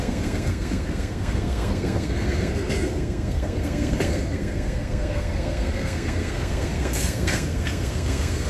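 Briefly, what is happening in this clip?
Freight train cars rolling past: a steady low rumble of wheels on the rails with clickety-clack over the joints. Now and then there is a brief sharp squeak or clank from the running gear.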